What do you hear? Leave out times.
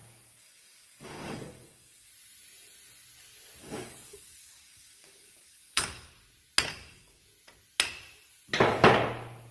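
Hammer blows on a screwdriver held against a Range Rover Classic's front hub, metal on metal.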